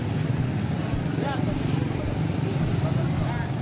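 Street traffic: motorbikes and cars running by, with a steady low engine rumble throughout.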